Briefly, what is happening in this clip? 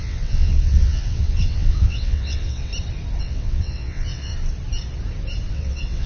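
Several wild songbirds chirping and calling with short, repeated high notes, over a steady low rumble of wind on the microphone.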